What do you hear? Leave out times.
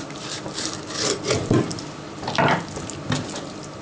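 A fillet knife working the skin off a bream fillet on a wooden cutting board.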